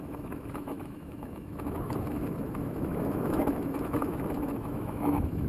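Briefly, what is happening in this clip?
Wind rushing over the microphone while a mountain bike rolls fast down a dirt singletrack, with tyre and frame rattle from the trail.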